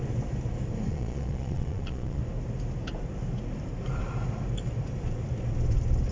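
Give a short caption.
Low, steady rumble of an Iveco Hi-Way truck's diesel engine and road noise heard from inside the cab.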